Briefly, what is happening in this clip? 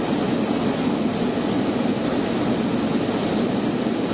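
Piper Turbo Arrow in flight, its turbocharged six-cylinder Continental engine and propeller heard from inside the cabin as a loud, steady drone with no change in pitch.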